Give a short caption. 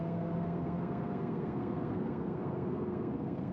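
Yamaha R6 sport bike's inline-four engine running at a steady cruise, its pitch drifting gently up and down with no sharp revs, over a steady rush of wind noise.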